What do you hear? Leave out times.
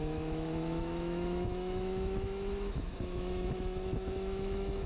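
Suzuki GSR750's inline-four engine running on the road.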